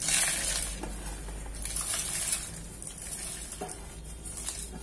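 Roasted whole spices and dals for sambar masala swept by hand off a steel plate into a steel mixer jar, pouring and scraping in a few bursts, the loudest about half a second in and again about two seconds in.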